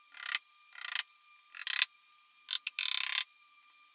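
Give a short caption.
Metal bar clamps being slid along their bars and tightened down on a glue-up.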